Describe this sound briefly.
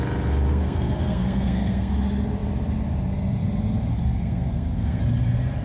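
Engines of classic American cars rumbling at low speed as they drive past one after another.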